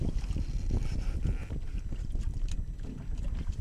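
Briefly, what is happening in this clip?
Wind buffeting the microphone aboard a small sailing trimaran under way, with water washing against the hull on a choppy lake.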